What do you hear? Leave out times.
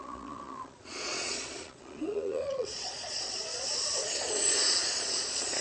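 A man's breathy, hissing mouth and throat noises with snorts.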